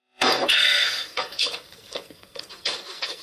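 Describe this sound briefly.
A person crunching and chewing food close to the microphone.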